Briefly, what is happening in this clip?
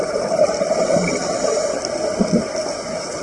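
Steady underwater ambient noise recorded by a camera below the surface.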